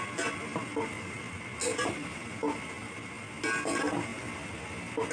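A metal utensil stirring in a metal cooking pot, clinking and knocking against the pot about eight times at an irregular pace, some knocks ringing briefly.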